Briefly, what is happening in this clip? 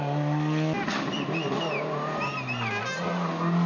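Subaru Legacy rally car's flat-four engine accelerating hard through the gears, its pitch climbing and dropping back at each shift, with throttle blips on braking as it passes close several times.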